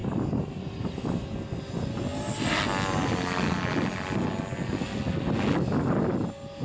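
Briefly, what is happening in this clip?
Align T-Rex 500 electric RC helicopter flying, its rotor and motor making a steady whine that shifts slightly in pitch as it manoeuvres.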